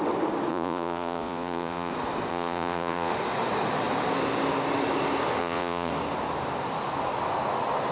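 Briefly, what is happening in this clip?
Steady highway traffic: cars and trucks passing on a wet interstate.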